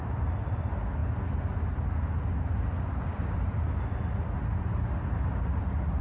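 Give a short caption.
Steady low rumble of distant traffic, even throughout with no distinct events.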